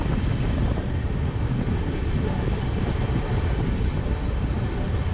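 Steady low rumble of the Howrah Rajdhani Express running along a station platform as it pulls into the station.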